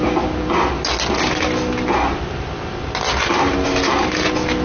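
Small plastic Lego pieces clicking faintly against each other as hands sift through a loose pile, with a few clusters of light clicks about one second and three seconds in.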